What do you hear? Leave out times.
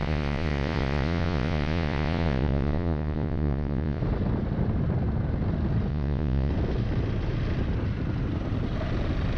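Piaggio Beverly 400 scooter's single-cylinder engine running under way, heard close from a mount down by the rider's ankle.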